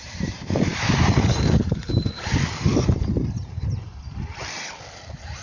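Electric RC short course truck driving in bursts on concrete, its motor whining and tyres scrubbing. There is one long run about half a second in and two short bursts near the end, over a low rumble.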